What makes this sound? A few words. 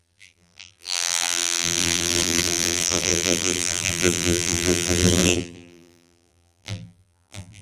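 cordless drill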